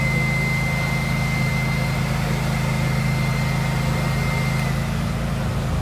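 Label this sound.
pressure washer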